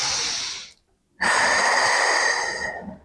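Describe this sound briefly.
A woman breathing audibly while exercising: a short, soft breath.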